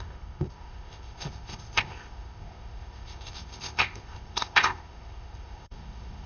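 Kitchen knife slicing a lemon on a wooden cutting board: a few short, sharp knocks as the blade cuts through and meets the board, loudest about two-thirds of the way in, over a steady low hum.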